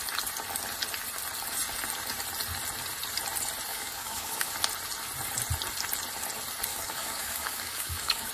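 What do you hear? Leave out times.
Chicken keema pakoras deep-frying in hot oil in a pan: a steady sizzle with scattered small pops while more pakoras are added by hand.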